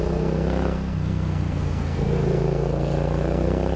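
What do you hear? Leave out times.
Yamaha MT-07's parallel-twin engine pulling the bike up a winding road.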